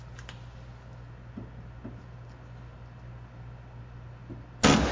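Huck lockbolt installation tool firing: a single loud, sharp crack near the end that dies away within half a second, over a low steady hum.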